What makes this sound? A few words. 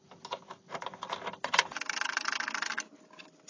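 screwdriver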